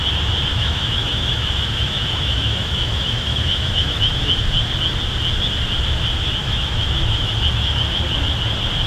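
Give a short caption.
Dense night chorus of frogs: a steady, high, fast-pulsing sound of many callers that runs on without pause, over a low steady rumble.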